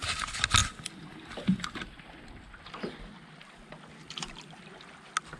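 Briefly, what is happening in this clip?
Irregular clicks and knocks of a spinning reel and rod being worked on a boat deck while a small bass is reeled up to the surface.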